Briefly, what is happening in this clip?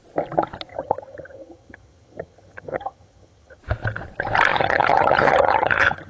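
Wading through shallow seawater.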